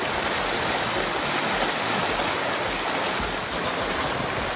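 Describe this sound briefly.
A mountain stream rushing over rocks.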